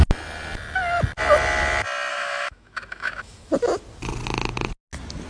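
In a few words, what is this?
cat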